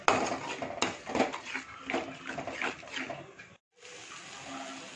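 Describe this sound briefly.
A spoon stirring and scraping eggs through prawn thokku in a metal kadai, in quick repeated strokes against the pan as the eggs scramble.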